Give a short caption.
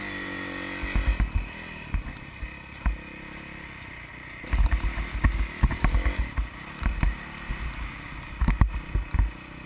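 Motocross dirt bike engine running at low speed, blipped up in pitch a few times, with wind buffeting the helmet-mounted microphone.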